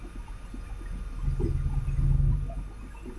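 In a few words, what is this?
truck engine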